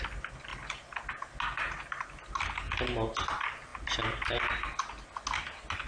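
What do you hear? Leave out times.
Computer keyboard typing in uneven bursts of quick key clicks.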